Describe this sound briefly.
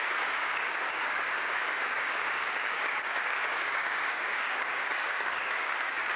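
A large audience applauding steadily, one long unbroken round of clapping.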